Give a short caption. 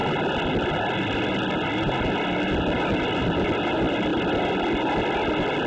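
Monster truck's supercharged V8 engine running hard and loud without a break, recorded through a cellphone microphone.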